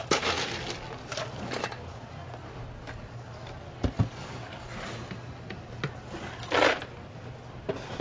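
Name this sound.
blender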